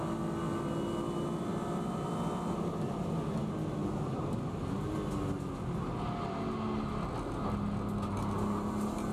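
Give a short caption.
BMW E36 M3 Evo's 3.2-litre straight-six racing, heard from inside the cabin.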